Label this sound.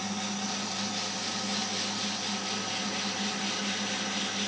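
wood lathe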